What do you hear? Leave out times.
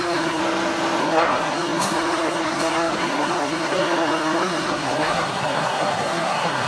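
Workshop woodworking machinery running steadily: a constant rushing noise under a steady hum.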